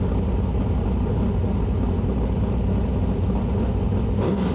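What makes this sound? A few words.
buggy engine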